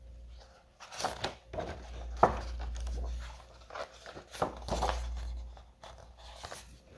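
Pages of a comic book being turned by hand: paper rustling and crinkling in several short flips, with low bumps from handling the book.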